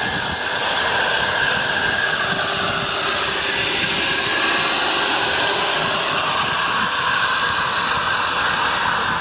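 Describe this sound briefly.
Twin electric ducted fans of a homemade RC jet boat running at speed: a loud whine over a rushing noise.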